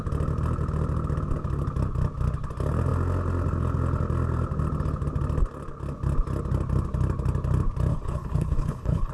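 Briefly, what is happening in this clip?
Mitsubishi Lancer Evolution VIII's turbocharged 4G63 inline-four heard from the exhaust: it starts with a flare of revs that falls back toward idle.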